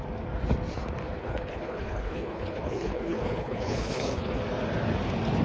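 Road traffic: a steady rush of passing vehicles with a low engine hum, growing louder toward the end.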